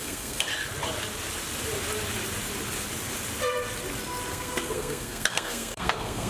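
Chicken noodles sizzling in a hot wok as they are tossed with two metal spatulas, the steady frying hiss broken by scattered clicks and scrapes of metal on the wok.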